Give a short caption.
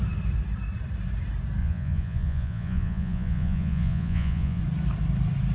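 Steady low rumble, the loudest sound throughout, under a faint outdoor background with a few faint high chirps.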